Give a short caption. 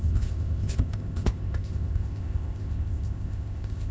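Steady low hum, with a few faint short clicks from baseball cards being handled.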